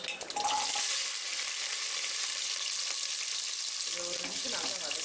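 Chopped onions tipped into hot oil with mustard seeds in an aluminium pressure cooker: sharp crackles of popping mustard seeds, then a sudden loud rush of sizzling under half a second in as the onions hit the oil, settling into a steady sizzle as they fry.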